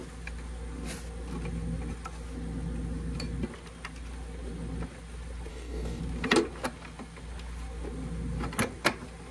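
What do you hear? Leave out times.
Steady low electrical-sounding hum, with scattered small clicks and knocks as hands push wire connectors onto a vending machine control board.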